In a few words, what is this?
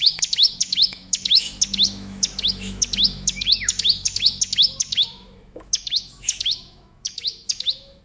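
prinia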